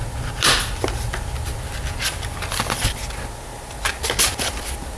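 Handling of stiff paper and card: a folded instruction booklet and a card insert being lifted and unfolded, with one sharp tap about half a second in, then soft scattered rustles and light taps.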